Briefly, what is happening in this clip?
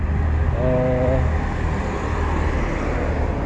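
Street traffic on a city avenue: a low steady rumble.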